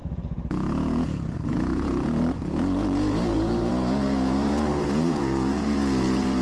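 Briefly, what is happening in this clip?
Dirt bike engine revving up and down under load on a hill climb.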